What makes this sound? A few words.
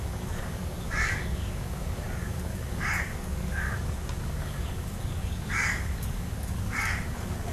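crow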